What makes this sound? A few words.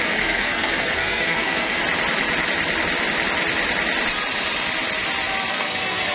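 sawmill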